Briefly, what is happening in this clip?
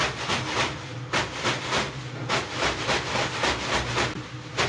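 Leafy bath brooms (veniki) swished and patted over a person's body in quick runs of strokes, the leaves rustling with each stroke.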